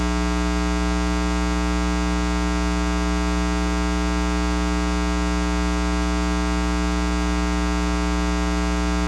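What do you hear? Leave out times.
Steady electrical mains hum with a stack of evenly spaced overtones, unchanging throughout, with no other sound above it.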